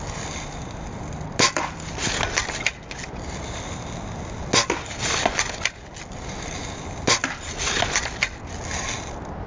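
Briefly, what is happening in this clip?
4.5 mm air rifle firing steel BBs over and over at a plastic target. About thirty sharp cracks, irregularly spaced and often in quick groups of two or three.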